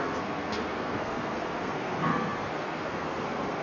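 Steady hiss of background noise, with a brief faint sound of a voice about two seconds in.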